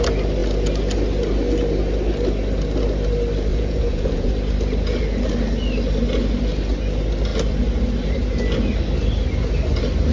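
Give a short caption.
LGB G-scale model train running past on garden track: wheels click rapidly over the rail joints and turnouts over a steady drone of the electric motor.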